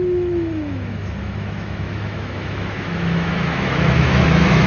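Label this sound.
cat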